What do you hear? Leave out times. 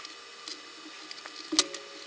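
Small clicks and brief rustles of wires, a soldering iron and heat-shrink tubing being handled on a workbench.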